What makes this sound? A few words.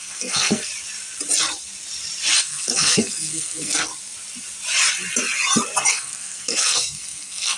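stirring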